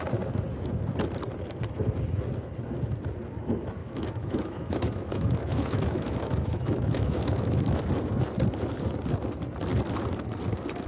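Wind buffeting the microphone of a phone hanging from a flying kite: a steady low rumble with scattered clicks.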